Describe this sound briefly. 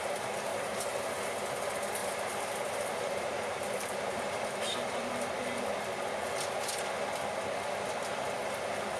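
A kitchen appliance fan running with a steady whir, with a few light clicks of metal tongs on the oven's wire rack as chicken pieces are laid on it.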